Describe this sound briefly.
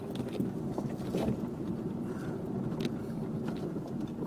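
Ford Ranger FX4 pickup's engine running under load while climbing a rough dirt trail, heard from inside the cab, its pitch rising and falling slightly. Frequent sharp clicks and rattles run throughout.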